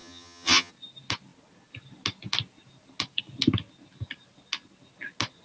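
Stylus tip tapping on a tablet's glass screen during handwriting: about fifteen faint, sharp clicks at an irregular pace.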